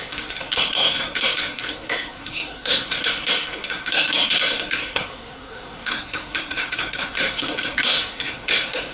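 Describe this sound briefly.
Metal spoon clinking and scraping against a white ceramic bowl while stirring a thick batter.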